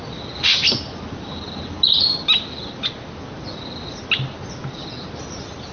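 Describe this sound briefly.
Black-bellied starling mimicking the African goshawk's call.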